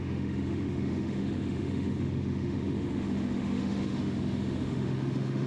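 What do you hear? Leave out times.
Supermarine Spitfire T9's Rolls-Royce Merlin V12 engine and propeller running at low taxiing power as the aircraft taxis.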